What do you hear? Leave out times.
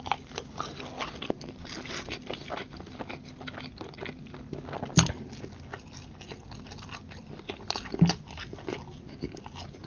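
Close-miked chewing of a fast-food sandwich and fries: wet mouth sounds and smacking.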